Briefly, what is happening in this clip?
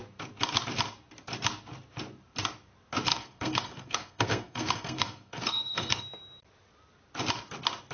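Manual typewriter typing in fast runs of clacking keystrokes.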